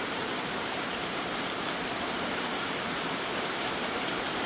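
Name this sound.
rain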